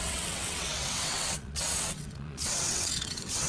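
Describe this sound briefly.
Aerosol spray paint can hissing as silver paint is sprayed onto a wall, in long passes broken by short pauses, with a steady low rumble underneath.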